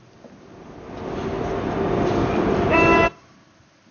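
Recording of a train, played back over loudspeakers. It starts from nothing and grows in a crescendo with a glissando toward the high frequencies. Near the end a pitched, horn-like tone comes in, and the sound cuts off suddenly about three seconds in.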